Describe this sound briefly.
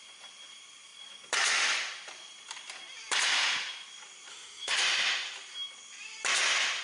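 Pneumatic coil nailer driving nails into the wooden boards of a beehive box.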